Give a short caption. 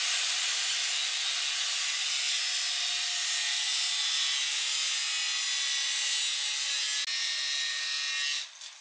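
Handheld power tool grinding or abrading a surface in long runs.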